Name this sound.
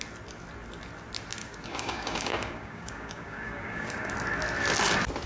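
piping bag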